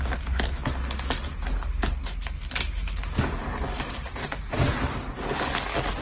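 Hands crushing and crumbling lumps of gym chalk in a pile of chalk powder: faint, irregular soft crunches and crackles of breaking chalk.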